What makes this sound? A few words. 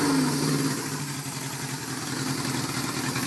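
motorcycle engine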